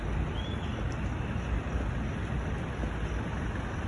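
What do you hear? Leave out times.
Road traffic on a wet road, a steady rush of tyres and engines, with wind buffeting the microphone.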